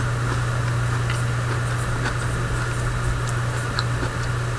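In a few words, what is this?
computer mouse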